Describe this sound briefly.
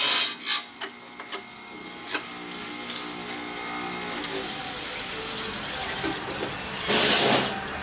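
Small electric wet tile saw running.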